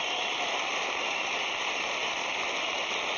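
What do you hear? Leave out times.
A large concert-hall audience applauding steadily, with a few scattered cheers.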